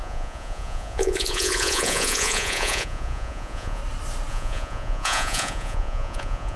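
A rush of water-like swishing for about two seconds, then a brief clatter about five seconds in as a stainless steel tray is set on a scale, over a steady low hum.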